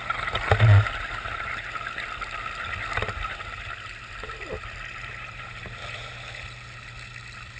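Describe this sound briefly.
Underwater sound in a fish pond.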